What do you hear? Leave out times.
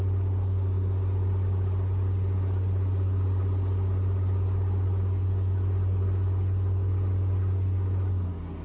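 Passenger boat's engine running steadily under way, with water rushing along the hull.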